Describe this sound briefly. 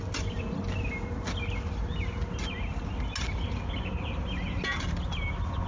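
Irregular sharp knocks and clicks of hand tools digging and cutting around roots in soil.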